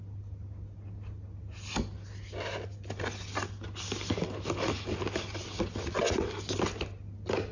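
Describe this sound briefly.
Cardboard subscription box being opened and its paper and cardboard contents handled: irregular scraping, rubbing and rustling.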